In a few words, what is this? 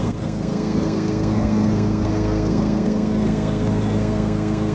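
lawn mower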